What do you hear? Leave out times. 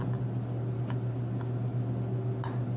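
Steady low hum of a small room with a few faint, scattered light clicks.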